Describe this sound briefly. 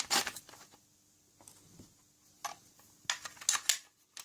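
Irregular metal clicks, clinks and scrapes of an old steel rim lock being reassembled by hand, its cover plate fitted onto the case and its parts handled, coming in clusters with short pauses between.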